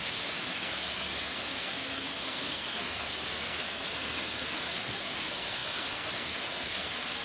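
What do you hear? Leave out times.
Artificial rock waterfall splashing into a pool: a steady rush of falling water.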